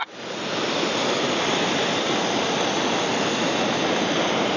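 Hot air balloon's propane burner firing: a loud, steady rushing blast that starts sharply a moment in and holds without a break.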